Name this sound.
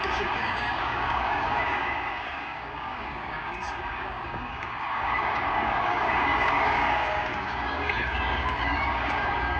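crowd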